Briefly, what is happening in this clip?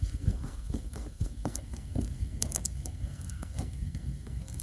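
Metal tweezers clicking and scraping against small parts inside an opened iPhone 16 Pro as a small component is pried loose. Scattered light clicks and crackles.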